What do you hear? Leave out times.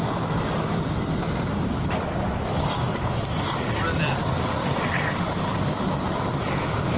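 Inline skate wheels rolling over asphalt, a steady rumble, with wind buffeting the microphone.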